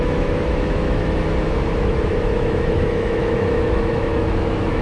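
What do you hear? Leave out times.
Yamaha MT-07's parallel-twin engine running steadily at cruising speed, its note holding a nearly constant pitch. Underneath is a low rumble of wind rush.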